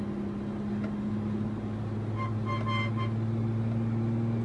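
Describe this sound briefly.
International 9300 truck's diesel engine running steadily under way.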